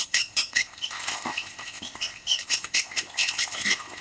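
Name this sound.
fish splashing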